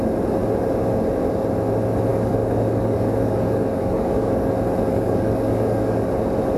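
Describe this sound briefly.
Czech Sport Aircraft PS28 Cruiser's Rotax 912 engine and propeller running at takeoff power through the takeoff roll and climb-out. Heard from inside the cockpit as a loud, steady hum that holds one pitch.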